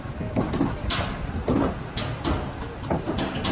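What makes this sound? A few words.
hammering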